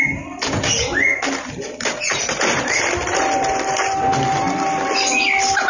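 Small birds giving short rising chirps about once a second, over sharp crackles of dry banana leaves under scratching chickens. A faint steady tone comes in about halfway through.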